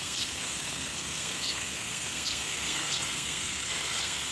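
Water spraying steadily onto plants and soil as a garden is watered: an even, rain-like hiss.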